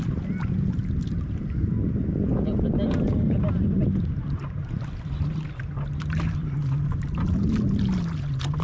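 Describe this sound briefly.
Wind buffeting the microphone over water sloshing against a small wooden outrigger canoe, with scattered knocks and splashes against the hull.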